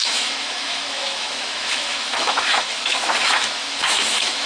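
Pages of a thick glossy photobook being handled and turned: scattered short paper rustles and taps over a steady hiss, the sharpest about four seconds in.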